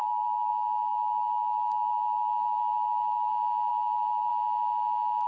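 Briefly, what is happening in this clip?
Emergency Alert System attention signal.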